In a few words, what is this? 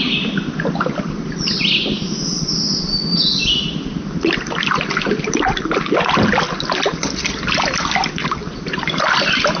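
songbird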